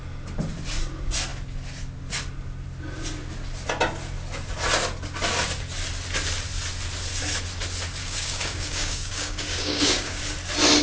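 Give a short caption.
Paper towel handling in a small tiled room: a series of short rustles, scrapes and soft knocks as a towel is pulled from a wall dispenser and rubbed over the face.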